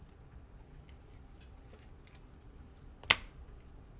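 Trading cards being handled and sorted with faint rustles and light taps. There is one sharp snap about three seconds in.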